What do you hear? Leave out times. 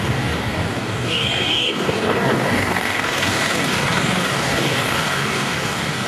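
Town street traffic: motorcycles and scooters running past.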